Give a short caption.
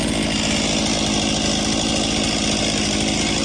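Gasoline chainsaw running steadily.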